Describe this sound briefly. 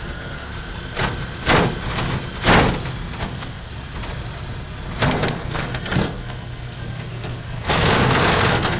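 A vehicle driving along a road, heard from inside the cabin: a steady low engine and road hum, broken by a few sharp clatters.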